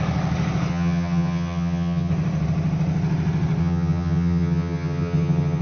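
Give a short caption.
Diesel generator set's engine running steadily at constant speed, a continuous low hum.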